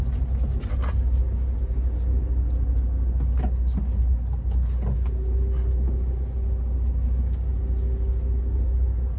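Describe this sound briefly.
MAN TGX truck running on the road: a steady low engine and road drone with a faint on-and-off whine and a few light clicks.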